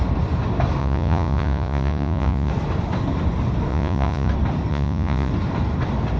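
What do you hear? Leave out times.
Wisconsin and Southern freight train's cars rolling steadily past: a continuous rumble with the clickety-clack of wheels over rail joints.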